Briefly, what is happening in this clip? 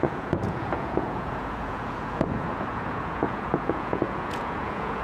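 Aerial fireworks shells bursting: about a dozen sharp bangs at uneven intervals.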